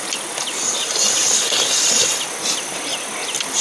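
Insects chirping in the forest, a steady high-pitched drone with a few faint ticks through it.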